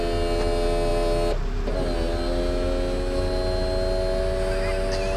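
The electric roof pump of a Daihatsu Copen's power-folding hard top runs with a steady whine as the roof goes down. It stops briefly about one and a half seconds in, then starts again at a slightly different pitch as the mechanism moves on to its next stage.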